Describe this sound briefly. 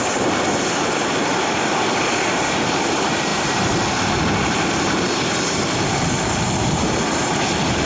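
Westland Sea King helicopter running on the ground, its twin Rolls-Royce Gnome turboshaft engines whining steadily with the turning rotor.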